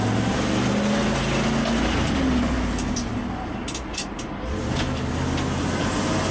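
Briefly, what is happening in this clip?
1979 Ford F150 pickup heard from inside the cab on the move.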